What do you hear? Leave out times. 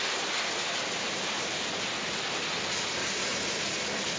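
Freight cars of a long freight train rolling past, the wheels clacking steadily over the rail joints.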